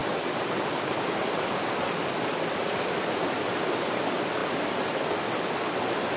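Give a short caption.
A small waterfall pouring over a rock ledge into a plunge pool: a steady, unbroken rush of falling and splashing water.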